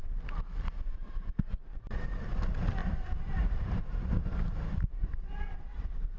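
Typhoon wind buffeting the microphone with a steady low rumble, over the hiss of driving rain and floodwater.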